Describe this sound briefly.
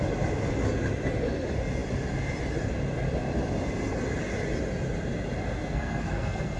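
EMD GT22CW diesel locomotive's 12-cylinder two-stroke engine approaching and passing close by.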